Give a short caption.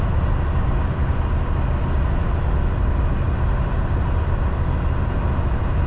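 Steady drone of a semi truck's diesel engine with road and tyre noise, heard from inside the cab while driving.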